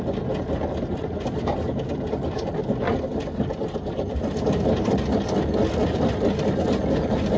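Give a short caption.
Electric anchor windlass on a catamaran's bow running steadily, with a mechanical drone and rapid clicking as the rode feeds over it.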